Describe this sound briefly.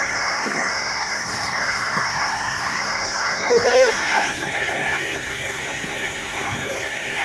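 Grojogan Sewu waterfall: a steady rush of falling water and spray.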